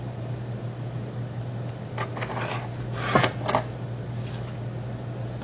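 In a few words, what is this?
paper trimmer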